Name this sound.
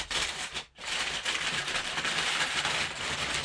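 paper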